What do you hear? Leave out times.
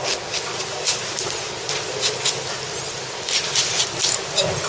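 Pineapple eye remover with a stainless-steel V blade cutting strips of eyes out of a peeled pineapple: faint, irregular crisp clicks and scrapes, coming in short runs.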